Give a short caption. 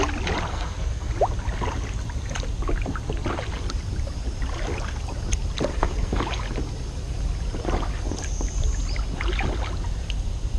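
Kayak paddle strokes: the blades dipping in and out of calm water with splashes and drips.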